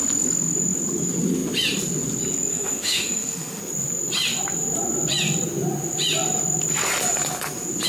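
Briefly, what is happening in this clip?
Tropical rainforest ambience: a steady high-pitched insect drone.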